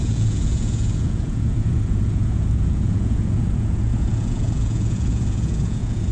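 Wind buffeting the camera microphone: a steady, rough low rumble with a faint hiss above it.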